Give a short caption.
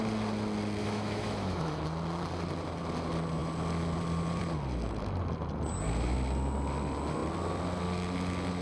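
RC airplane's motor and propeller heard from an onboard camera right behind the prop, running steadily with the pitch stepping up and down several times as the throttle changes, over wind noise.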